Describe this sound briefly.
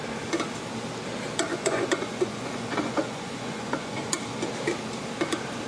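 Light metal clicks and clinks, irregular and closely spaced, as a gauge tool is handled and swung around a Model T flywheel's ring of magnets. A steady low hum runs underneath.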